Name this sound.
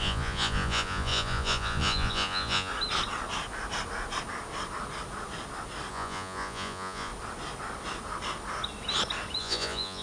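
honeybees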